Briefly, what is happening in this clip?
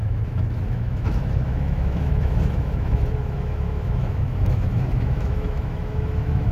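2020 Polaris Ranger Crew side-by-side driving along a trail: a steady low engine and drivetrain rumble with a faint whine above it.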